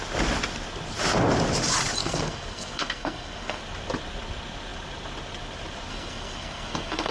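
Dumpster trash being rummaged through by hand: paper, cardboard and plastic packaging rustling and crackling, loudest about one and a half seconds in, with a few sharp knocks and clinks and a short burst of clattering near the end.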